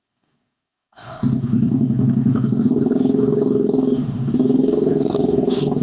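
Motorcycle engine running steadily close by, loud and even. It starts abruptly about half a second in, after a moment of silence.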